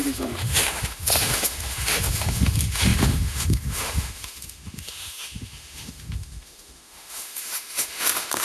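Irregular rustling and footsteps, with a few brief quiet words near the start.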